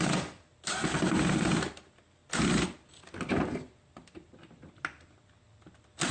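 Cordless drill driving a rust-proof screw into the cracked plastic footwell of a 2008 Yamaha Grizzly ATV, to draw the crack together. It runs in several short bursts; the longest, about a second in, lasts about a second and has a rapid clicking through it.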